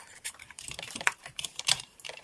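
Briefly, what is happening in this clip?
Irregular small clicks and taps from hands fitting cardboard insulation into the empty casing of a PP9 battery, with the cardboard and the plastic battery holders rubbing and knocking against it.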